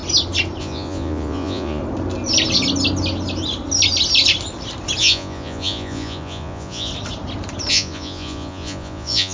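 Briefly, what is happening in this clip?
Small birds chirping, many short high chirps coming in irregular clusters, over a faint steady low hum.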